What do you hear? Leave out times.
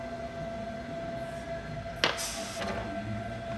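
Steady workshop background hum with a held droning tone over a low rumble.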